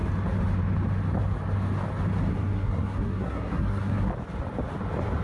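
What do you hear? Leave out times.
Loud, steady wind rushing over the open cockpit of a 1992 Corvette C4 convertible driven top-down at highway speed, buffeting the microphone, over a steady low drone from its V8 engine and tyres.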